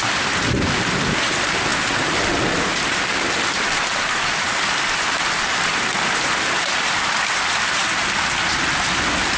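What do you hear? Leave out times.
Steady rain falling.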